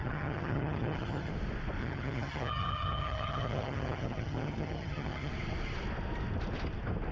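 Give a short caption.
Steady rush of wind on the microphone and tyre noise from a road bike racing on wet pavement.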